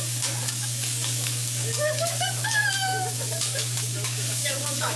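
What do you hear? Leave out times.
Food sizzling on a hibachi teppanyaki griddle, with many small clicks and scrapes of the chef's metal spatula as the fried rice is stirred. A steady low hum runs underneath.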